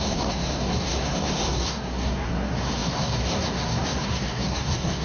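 Plastic film rubbing and rustling as a hamburger press is pushed and worked over a raw shrimp patty to mould it, with a short lull about two seconds in.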